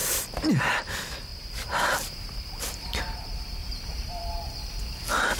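Outdoor woodland ambience: a steady high insect drone with a few faint short bird chirps. Several brief rushing sounds break in, with a low falling swoop about half a second in as the loudest.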